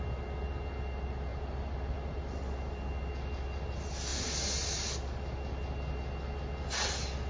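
Air hissing from a stopped CSX freight train's air brakes: a faint hiss about two and a half seconds in, a loud hiss lasting about a second near the middle, and a short sharp burst near the end. A low steady drone of idling locomotives runs underneath.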